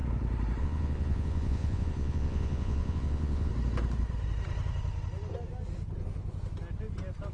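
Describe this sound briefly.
Yamaha Ténéré 700's parallel-twin engine running as the bike rolls slowly.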